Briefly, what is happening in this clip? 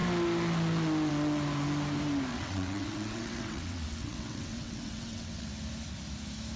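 Can-Am Maverick X3 side-by-side's turbocharged three-cylinder engine revving hard as it drives through deep mud and water.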